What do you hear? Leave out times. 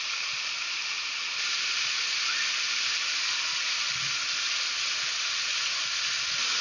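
Garden fountain water splashing steadily, with jets and a curtain of water falling into a pool.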